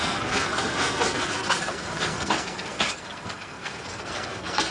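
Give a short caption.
Loaded sugar-cane wagons rolling slowly past close by, their steel wheels clattering over the rail joints with a steady run of irregular clicks and knocks.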